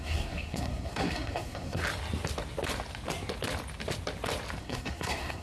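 Heavy battle ropes slapping on grass, with feet stepping quickly in place: a run of irregular sharp slaps and thuds, about two or three a second, some much louder than others.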